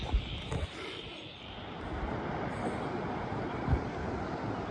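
Steady rushing of a river flowing over rocks, swelling in about two seconds in. Before that, crickets chirp in a high, even trill.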